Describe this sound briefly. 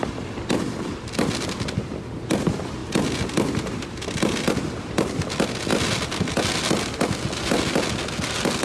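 Aerial fireworks launching and bursting in quick succession.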